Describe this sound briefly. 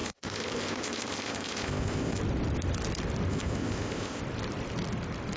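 Storm wind blowing steadily, with frequent sharp ticks of sleet striking.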